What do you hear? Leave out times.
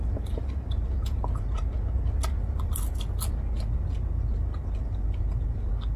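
Close-miked chewing of crunchy shell-on fried shrimp: a run of crisp, separate crackles over a steady low hum.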